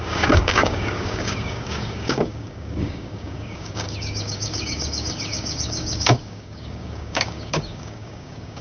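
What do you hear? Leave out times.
A hammer and pry bar tear old wood corner trim off a wall: sharp knocks, taps and cracks of splitting wood in irregular clusters.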